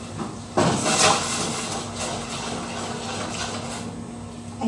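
A pot and utensil clatter at the stove about a second in, followed by fainter scraping and handling sounds over a steady low hum.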